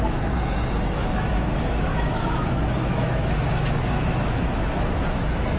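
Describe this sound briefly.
Downtown street traffic: car engines running and passing in a steady low rumble, with passers-by's voices in the background.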